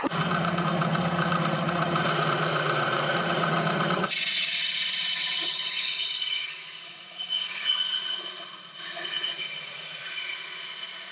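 A vertical bandsaw runs and cuts through a notched plastic kayak foot-peg rail, giving a steady motor hum and blade noise. About four seconds in, the low hum drops away abruptly. After that the sawing goes on somewhat quieter and more unevenly.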